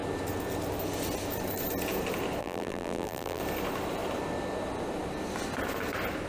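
Steel chain rattling link over link as it is pulled out of a plastic bucket and paid out across a concrete floor, with a few sharper clinks about five and a half seconds in, over a low steady hum.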